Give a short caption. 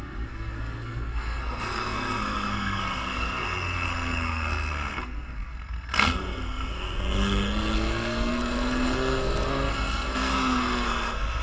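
BMW M2's N55 turbocharged straight-six through a valved stainless-steel exhaust with a catless downpipe, heard close to the tailpipes while driving. The exhaust note climbs in pitch through several pulls and drops back at each gear change.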